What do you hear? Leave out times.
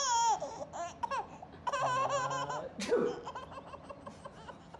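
Baby laughing in short high-pitched bursts of giggles and squeals.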